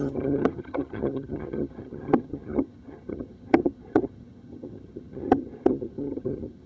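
Water splashing beside a kayak as a hooked bull redfish is brought alongside, then a series of sharp knocks and bumps on the kayak as it is handled, the loudest about two and a half, three and a half and five and a half seconds in.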